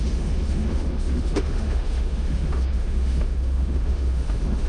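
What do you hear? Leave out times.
Off-road 4x4's engine and running gear rumbling steadily at low speed, heard from inside the cabin, with a couple of sharp knocks as it crawls over the snow.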